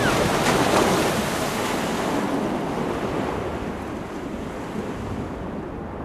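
Steady rushing of sea waves and wind, slowly fading out.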